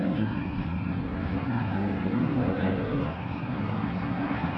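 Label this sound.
truck engine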